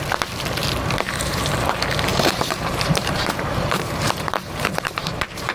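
Pickup truck tyre rolling slowly over a row of plastic Go-Gurt yogurt tubes, crushing and bursting them: a string of irregular sharp pops and crackles.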